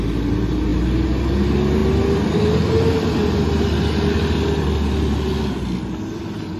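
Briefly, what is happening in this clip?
Diesel engine of a Mack LE rear-loader garbage truck pulling away.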